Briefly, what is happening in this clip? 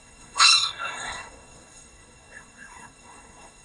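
Mame shiba puppy whining softly in short high glides.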